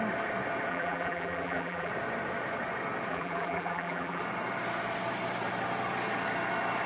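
Mueller 36-cubic-foot horizontal ribbon mixer running: a steady machine hum with several steady whining tones.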